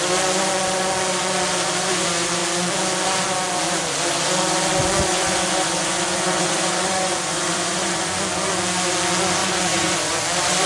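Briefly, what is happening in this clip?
DJI Phantom 3 Advanced quadcopter's motors and propellers buzzing steadily in flight, the pitch wavering slightly up and down as the drone adjusts its position.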